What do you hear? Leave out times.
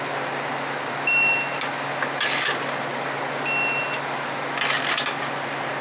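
Torque wrench beeping as each wheel lug nut reaches its set torque of 175 N·m.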